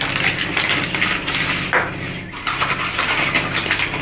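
Rustling and light clattering as a flour bag and kitchen things are handled at a table, with a sharper knock about two seconds in.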